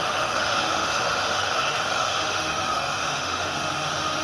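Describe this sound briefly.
Farmall H tractor's four-cylinder gasoline engine idling steadily.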